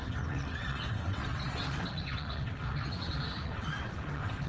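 Small birds chirping and calling, with two rapid trills of repeated notes in the middle, over a steady low rumble.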